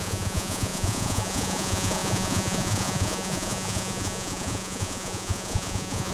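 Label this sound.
ocean surf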